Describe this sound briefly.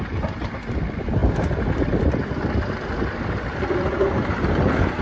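Bobcat E42 mini excavator's 42 hp Doosan diesel engine running steadily while the machine swings and travels on its tracks. Wind buffets the microphone.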